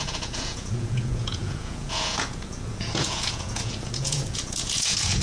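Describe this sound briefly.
The foil wrapper of a trading-card pack being torn open and crinkled by hand.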